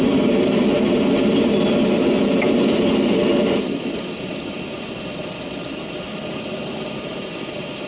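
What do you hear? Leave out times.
Cab noise of the narrow-gauge steam tank locomotive Loch as the train slows into a station.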